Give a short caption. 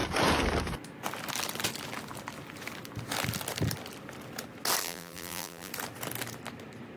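Foil and plastic snack packets crinkling and rustling as they are picked up, turned over and set down, with a few sharper crackles.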